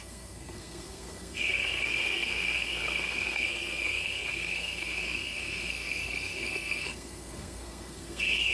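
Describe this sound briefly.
CNC lathe rough-turning a bar under coolant in a G71 roughing cycle: a steady high whine while the tool is in the cut.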